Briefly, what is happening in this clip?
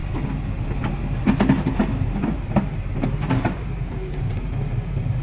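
XCMG crawler excavator's diesel engine running steadily, with sharp knocks and clanks now and then as the machine is worked.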